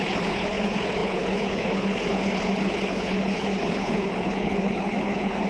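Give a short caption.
Steady machinery drone with an even low hum and no change in pitch, typical of a ship's running machinery and ventilation heard on deck.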